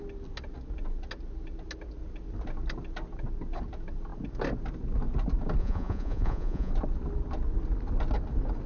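Suzuki Every kei van driving slowly over snow, heard from inside the cabin: a steady low engine and road rumble with irregular clicks and crackles from the tyres on the snow, growing louder about halfway through.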